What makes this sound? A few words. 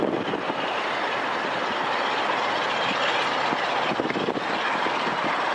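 diesel locomotive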